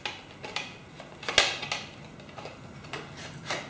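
Light clicks and knocks from an external drive enclosure with a metallic-look top and plastic underside as it is handled. There are several sharp clicks, the loudest about one and a half seconds in.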